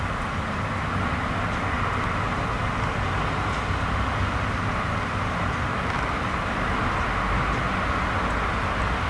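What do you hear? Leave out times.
Steady dockside background noise: a low rumble with an even hiss above it, with no distinct events.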